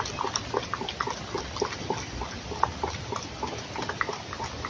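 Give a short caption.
A small animal eating from a plate.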